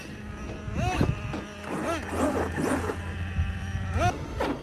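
Brushless electric motor of an RC monster truck whining as it is throttled, rising and falling in pitch in several quick bursts: about a second in and again near the end.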